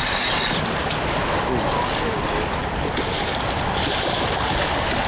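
Wind buffeting the microphone over small waves lapping at the water's edge.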